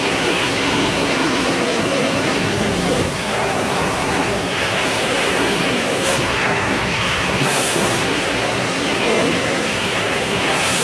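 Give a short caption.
Freefall wind rushing hard over a body-mounted camera's microphone, a loud, even roar.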